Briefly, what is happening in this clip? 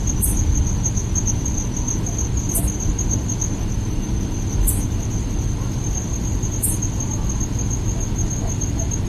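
Insects calling at dusk: a steady, high, pulsing trill.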